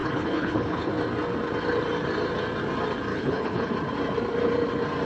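Motorcycle engine running steadily on the move, with an even rushing noise underneath.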